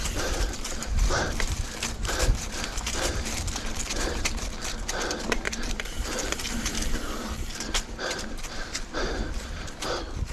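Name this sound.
breathing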